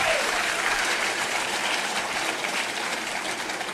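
Audience applauding in a large hall, slowly dying away.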